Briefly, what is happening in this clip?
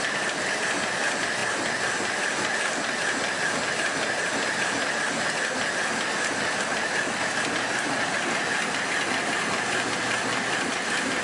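Dishwasher tablet press running at steady speed: a constant, loud mechanical clatter and hiss.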